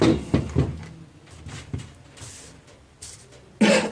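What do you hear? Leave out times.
Plastic clicks and knocks from a Lexmark MS310/410/510 laser printer drum (imaging) unit being handled and taken apart by hand. They come in irregular clusters.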